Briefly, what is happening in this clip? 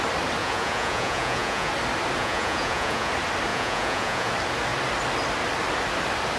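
Steady rushing of river water, an even hiss that does not change.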